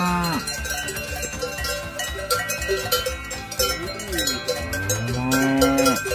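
Cowbells on grazing cattle clanking and ringing as the cows walk. One cow moos twice, a long call near the start and another a little before the end.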